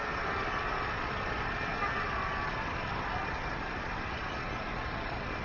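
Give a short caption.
Large rally crowd cheering and shouting in a sustained roar, slowly dying down.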